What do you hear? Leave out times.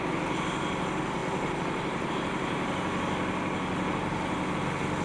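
Small gas lawnmower engine running steadily as a homemade mulcher, its blades chopping dried catnip stalks being fed down the chute.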